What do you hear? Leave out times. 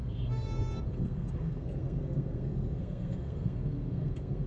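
Steady road and engine rumble inside a car driving at speed on a highway.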